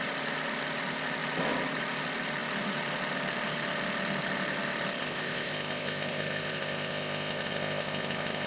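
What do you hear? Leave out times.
Key-on injector buzz test on a Ford 6.0 Power Stroke V8 diesel: the injectors buzz in a steady, even sound with no delay or dropouts. The owner takes this to mean the injectors sound pretty consistent and are not sticking.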